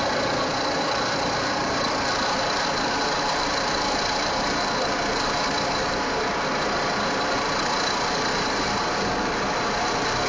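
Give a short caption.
Air medical helicopter flying overhead on its approach: steady rotor and turbine engine noise with a thin high whine.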